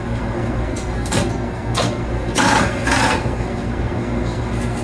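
Steady electrical hum with several held tones inside the cab of an ET127-series electric train, broken by a few short bursts of noise near the middle, the loudest a little past halfway.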